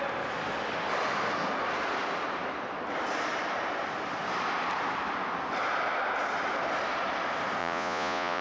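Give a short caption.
Ice hockey play on an indoor rink: skates scraping the ice and occasional knocks of sticks and puck over a steady hall noise, with faint shouts from players now and then.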